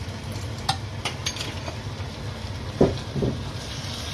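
Onion, tomato and spice curry base sizzling in a non-stick frying pan as it is stirred with a plastic spatula. A few light utensil clicks come in the first second and a half, and the spatula knocks against the pan twice about three seconds in.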